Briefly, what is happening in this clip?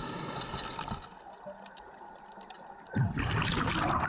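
Scuba diver breathing through a regulator underwater.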